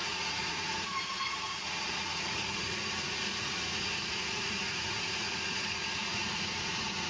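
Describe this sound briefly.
Sawmill saw and its electric drive motor running steadily, a constant loud hum and whine with no break.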